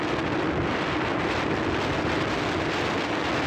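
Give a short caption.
Scooter engine running at a steady cruising speed, with wind rushing over the microphone as it rides.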